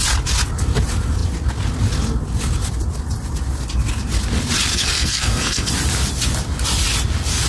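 Paper towel rubbed and wiped around the inside of a new cast-iron brake drum, a faint run of scrubbing strokes that grows louder about halfway through, with one sharp tick near the end. The towel is damp with gasoline, cleaning off the drum's factory oil coating.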